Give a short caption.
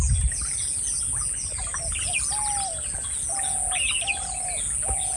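Wild birds calling.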